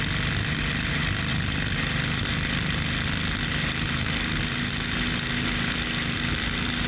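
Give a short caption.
Vintage Oh Boy! Oberto racing hydroplane's engine running at speed, holding steady with slight drifts in pitch, under a loud rush of wind and spray.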